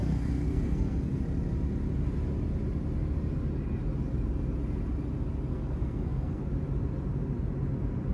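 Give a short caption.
Steady low road and engine noise inside a moving car's cabin.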